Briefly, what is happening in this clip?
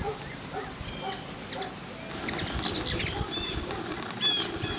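Songbirds chirping and calling.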